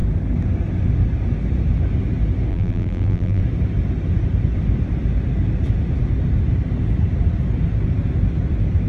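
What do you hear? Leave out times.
Steady cabin noise inside an Airbus A319 airliner on approach: the engines and the rush of air over the fuselage, a loud, even, deep roar that holds level throughout.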